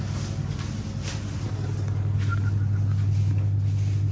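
A steady low hum runs throughout, the constant drone of machinery in a shop, with faint rustles and ticks over it.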